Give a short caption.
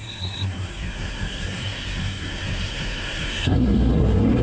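Volvo Penta 5.7 GXi V8 inboard engine starting on the key and idling, on a test run after a thermostat replacement to cure overheating.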